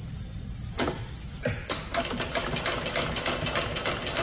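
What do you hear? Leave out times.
1953 Singer sewing machine, Scottish-made, stitching through cloth: the needle and shuttle mechanism clicking in a rapid, even rhythm.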